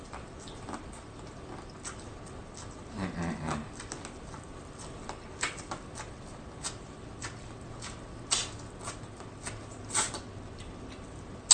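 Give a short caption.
Corn on the cob being eaten: kernels bitten off the cob and chewed.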